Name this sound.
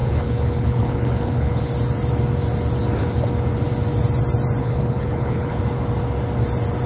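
insects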